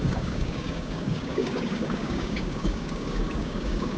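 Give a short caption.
Water sloshing and lapping against the hull of a small fishing boat.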